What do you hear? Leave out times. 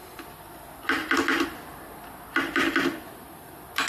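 Keychron C1 tenkeyless mechanical keyboard with brown switches and ABS keycaps being typed on in short bursts of rapid keystrokes separated by brief pauses.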